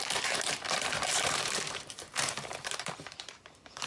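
A plastic bag of cotton candy crinkling as it is handled, busiest in the first couple of seconds and then dying away.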